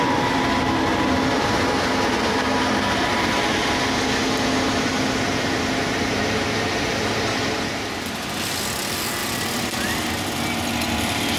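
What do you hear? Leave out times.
Red S-Bahn electric multiple unit running through the level crossing.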